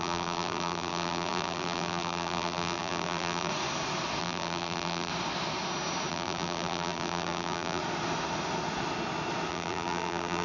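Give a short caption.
Airbus A320 jet engines running steadily: a loud rushing whine.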